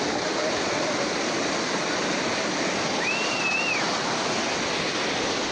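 Fast glacial meltwater stream rushing over rocks, a steady noise of water. A brief faint high whistle rises and falls about three seconds in.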